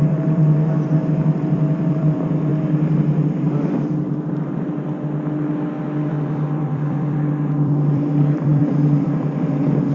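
Steady motor hum from the boat, a low tone with a fainter tone about an octave above it, running without a break.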